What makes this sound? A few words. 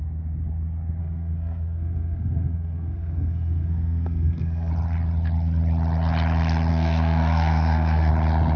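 light aircraft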